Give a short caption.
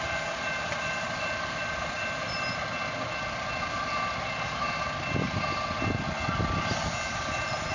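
Hi-rail flash-butt welding truck's diesel engine running as it rolls along the rails over the crossing, its rumble growing as it comes close and passes.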